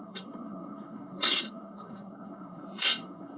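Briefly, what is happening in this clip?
Short, scattered clinks and knocks of ceramic dishes and metal bangle bracelets as chicken wings are picked up by hand and set into a bowl.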